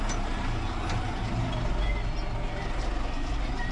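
Tractor's diesel engine running steadily, heard from inside the cab as a low drone, with a few faint clicks over it.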